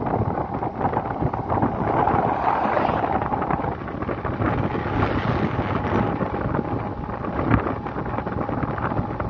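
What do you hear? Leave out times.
Engine of a moving road vehicle running steadily, mixed with wind rushing over the microphone while riding.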